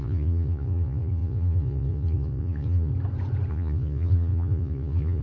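Water running and trickling along a moving kayak's hull over a steady low rumble, with a faint steady whine.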